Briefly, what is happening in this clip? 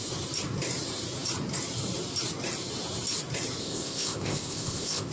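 BK-140A automatic cellophane overwrapping machine running at production speed, wrapping paper cards.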